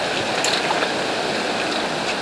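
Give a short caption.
A rooster carcass being dunked and lifted in a stainless stockpot of scalding water to loosen the feathers: light sloshing and dripping with scattered small clicks, over a steady hiss.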